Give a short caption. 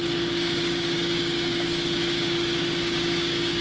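Table saw with a 10-inch Craftsman blade starting up.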